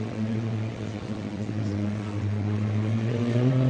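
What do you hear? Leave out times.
A motor vehicle engine accelerating.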